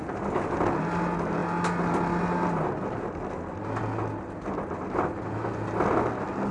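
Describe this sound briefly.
Folkrace car's engine heard from inside the stripped cabin under hard acceleration.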